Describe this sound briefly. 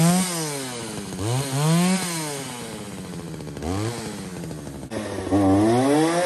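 McCulloch Mac Cat 839 two-stroke chainsaw running just after starting.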